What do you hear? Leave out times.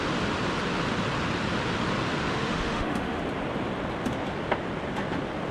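Steady rushing hiss.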